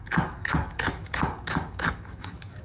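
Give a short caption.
Kitchen knife slicing a large Korean green onion into thick rounds on a wooden cutting board.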